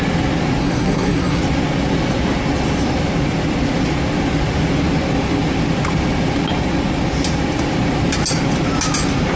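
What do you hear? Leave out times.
Metal canning lids and screw bands clinking against glass jars as they are set on and screwed down: a scattering of sharp, separate clicks over a steady low hum.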